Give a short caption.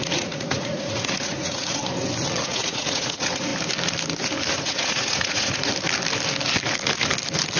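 Plastic wrapping and paper crinkling and rustling as a parcel is unpacked by hand, with a steady hum underneath.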